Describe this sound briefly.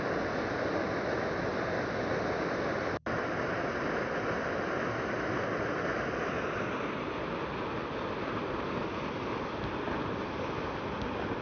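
Waterfall of a snowmelt stream rushing steadily over rocks.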